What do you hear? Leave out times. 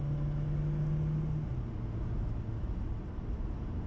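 Steady low rumble of a car on the move.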